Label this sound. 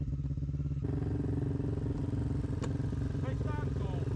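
ATV engine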